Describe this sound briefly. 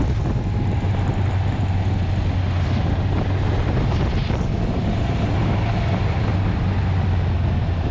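Wind rushing and rumbling over the microphone of a 650cc sportbike at road speed, with the engine running underneath at a fairly steady pitch.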